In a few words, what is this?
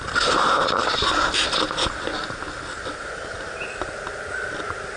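handling noise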